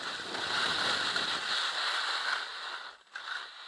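Skis scraping and chattering over hard, icy snow at speed, a rough crackling hiss that drops away sharply near the end.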